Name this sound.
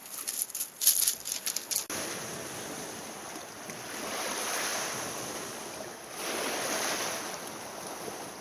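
ocean waves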